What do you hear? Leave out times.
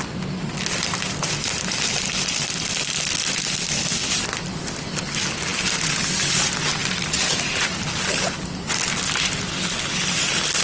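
Sheets of thin gift-wrap tissue paper rustling and crinkling as hands spread and smooth them out. The crinkling comes and goes, with short pauses between handlings.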